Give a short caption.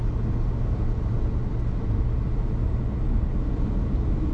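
Steady road noise inside a car cruising at highway speed: a low engine and drivetrain hum under the rumble and hiss of tyres on wet pavement, even throughout.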